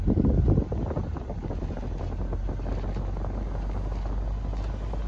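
Wind rushing over the microphone along with the road and engine rumble of a moving camper van, loudest for about half a second near the start.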